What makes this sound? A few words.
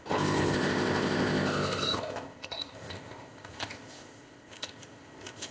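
sewing machine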